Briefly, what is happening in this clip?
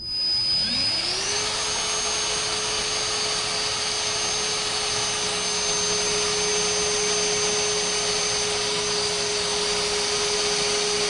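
Battery-powered American Power Tool Wedge SX1 tube swaging tool, running in tube-cutter mode at full torque, turning the tubing continuously against the cutter.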